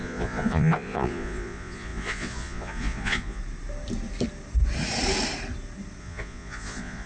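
Small clicks and taps of a diamond painting drill pen picking resin drills from a plastic tray and pressing them onto the canvas, with a brief rustling scrape about four and a half seconds in.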